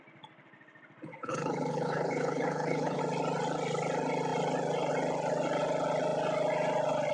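Small motorized-bike engine running under way. It comes in loud and suddenly about one and a half seconds in, after a quieter stretch, and holds a steady pitched drone that creeps slightly higher near the end.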